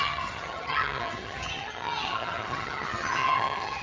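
Children's voices chattering and calling out in a gymnasium, with a few louder high-pitched calls, the loudest near the end.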